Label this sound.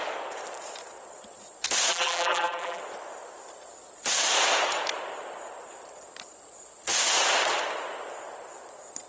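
pistol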